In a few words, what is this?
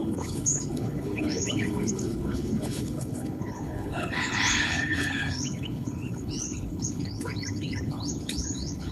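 chirping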